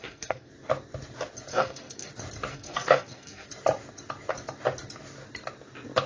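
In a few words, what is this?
rolling pin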